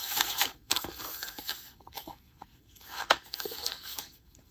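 Paper rustling as the pages of a handmade paper junk journal are handled and turned, in three short spells with a few light taps.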